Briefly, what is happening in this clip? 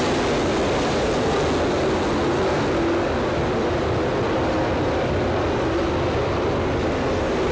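A field of dirt late model race cars running their V8 engines hard around a dirt oval. Several engines overlap in a loud, steady drone whose pitch wavers as the cars pass.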